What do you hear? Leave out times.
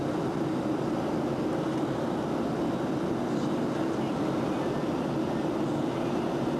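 Cabin noise of a Boeing 737-700 climbing just after takeoff, its CFM56-7B engines at climb thrust: a loud, even rumble that holds steady without change, heard from inside the cabin.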